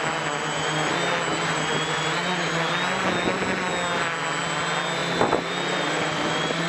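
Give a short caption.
Quadcopter's electric motors and balanced APC 11x4.7 propellers running in flight, heard from the camera on board.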